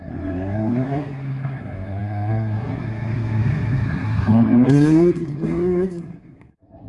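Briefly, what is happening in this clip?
Autobianchi A112 race car with a 1.6-litre engine on Dellorto DHLA 40 carburettors, accelerating hard through the gears. Its pitch climbs in several pulls.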